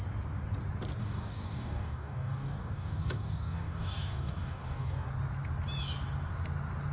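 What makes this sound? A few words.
insects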